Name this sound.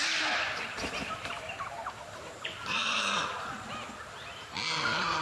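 heron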